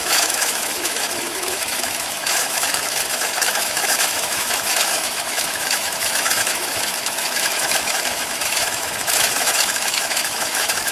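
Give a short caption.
Bicycle rolling along an asphalt path: a steady, fast mechanical rattle and clicking from the moving bike, with tyre noise on the pavement.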